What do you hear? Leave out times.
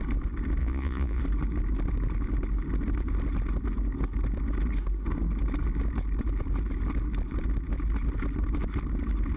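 Mountain bike ridden fast over a rough stony track, heard through a handlebar-mounted GoPro: a loud, steady rumble of wind on the microphone.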